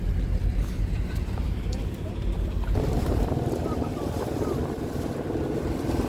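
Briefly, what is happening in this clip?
Outdoor ambience that changes at two cuts: a heavy low rumble, like wind on the microphone, with faint voices.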